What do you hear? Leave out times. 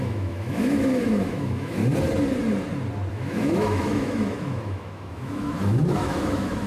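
Lamborghini Aventador Superveloce's 6.5-litre naturally aspirated V12 idling steadily.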